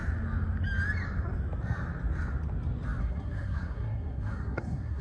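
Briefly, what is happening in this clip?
A flock of crows cawing.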